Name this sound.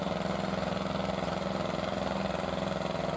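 tractor engine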